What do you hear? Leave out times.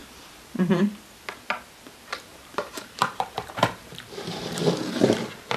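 Light clicks and taps of a metal spoon and the lids of paper ice cream pints being handled, put on and taken off.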